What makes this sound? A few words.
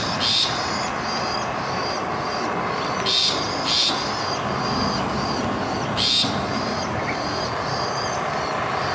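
shrike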